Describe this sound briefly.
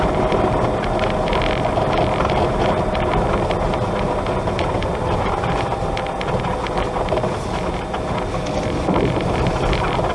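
A vehicle driving along a dirt road: a steady engine drone under road and tyre noise.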